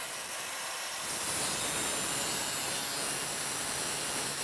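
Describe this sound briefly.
Handheld abrasive cut-off wheel grinding a notch through the sheet-steel bed lip of a pickup, a loud, steady grinding whine.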